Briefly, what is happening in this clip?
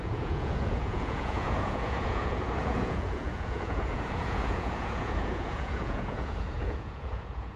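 Seibu 001 series Laview electric limited express trains running past at speed: wheel-on-rail noise with a deep rumble swells and fades.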